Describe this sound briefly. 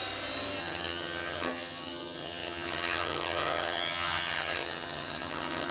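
Outrage Velocity 50 N2 nitro RC helicopter flying aerobatics: its glow engine and rotor blades buzz and whine, the pitch sweeping up and down again and again as the helicopter loads up and passes by.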